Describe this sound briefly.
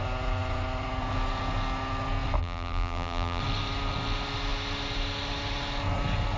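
Aprilia RS 50's two-stroke Minarelli AM6 engine, fitted with an 86 cc aluminium cylinder kit, running on the road under heavy wind noise on the microphone.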